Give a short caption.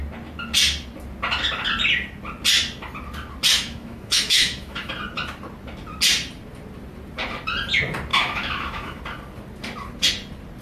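Pet budgerigars chirping and squawking.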